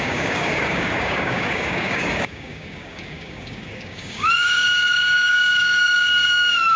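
Vk4 steam tank locomotive's whistle blowing one long blast of about three seconds, a steady high note that sags slightly in pitch just before it stops. Before it, a loud rushing noise of the moving locomotive, heard from its footplate, stops abruptly.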